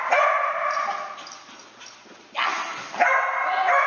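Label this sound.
dog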